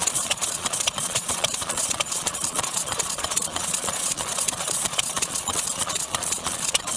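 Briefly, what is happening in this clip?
Vintage Japanese single-cylinder, hopper-cooled kerosene stationary engines with open flywheels running together, giving a steady, dense run of rapid exhaust beats.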